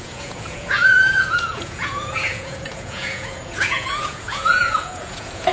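A little dog whimpering and yelping in about five high, pitched calls that each rise and fall, the first and longest starting about half a second in.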